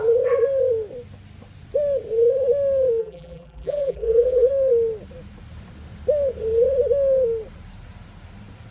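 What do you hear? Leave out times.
Ringneck dove cooing.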